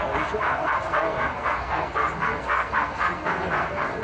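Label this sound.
model train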